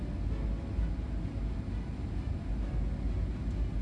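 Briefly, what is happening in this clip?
Steady low rumble of a jet airliner's cabin noise, engines and rushing air heard from inside the cabin during the descent on final approach.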